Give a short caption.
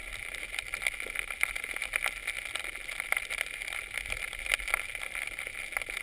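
Underwater ambience picked up by a camera in a waterproof housing.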